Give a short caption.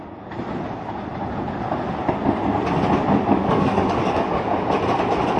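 Eastern Railway EMU suburban train passing close by: a steady rumble of wheels on rail with a regular clickety-clack as the wheels cross rail joints.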